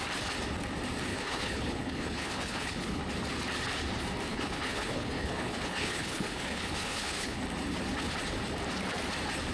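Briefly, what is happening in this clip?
Regional diesel railcar running at speed, heard from on board: a steady rumble of the moving train with the regular clickety-clack of wheels over rail joints.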